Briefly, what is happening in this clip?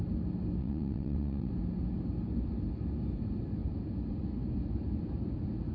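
Airbus A320 cabin noise in flight, heard from inside the cabin: a steady rumble.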